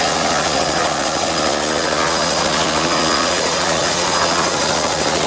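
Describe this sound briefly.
Turbine helicopter idling on the pad with its main rotor turning: a steady running sound with a thin high whine over it, unchanging throughout.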